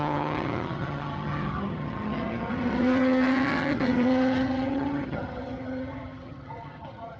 Unit 3 Within Snetterton Circuit, W Harling Rd, Norwich, United Kingdom - British Superbikes 2006 ... superbikes qualifying ...
british superbikes 2006 ... superbikes qualifying ... one point stereo mic to mini disk ...
17 June